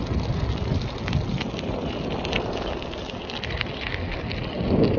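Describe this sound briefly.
Wind rumbling on the microphone with crackly crunching of gravel on a dirt track.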